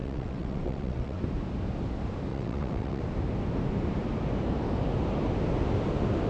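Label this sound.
river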